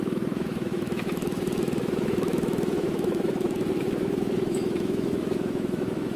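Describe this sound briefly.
Steady buzzing drone of a Balinese kite's bow hummer (guwangan), its cord vibrating in strong wind.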